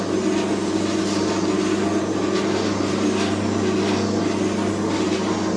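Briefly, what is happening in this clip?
Electric spiral dough mixer running steadily, its motor humming loud and even while the hook kneads a large batch of sourdough bread dough in the steel bowl.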